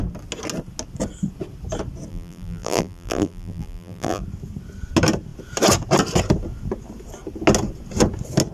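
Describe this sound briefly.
The door card of a 2008 Nissan Qashqai is being pried away from the door with a forked plastic trim-clip removal tool while its plastic retaining clips are worked loose. Irregular sharp clicks, knocks and rattles of tool, panel and clips keep coming, some louder than others.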